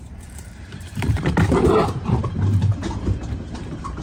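A puppy scrambling and trotting on a wooden deck, its paws knocking on the boards in a loud rush of steps that starts about a second in and lasts about two seconds.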